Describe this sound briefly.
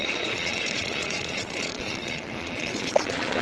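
Fishing reel being cranked to reel in a hooked bass, its gears whirring and clicking in steady spells.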